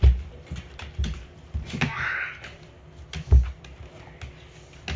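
Irregular thumps and knocks from a child moving about and grappling with a dog right next to the phone, two of them loud, with a short rustle about two seconds in.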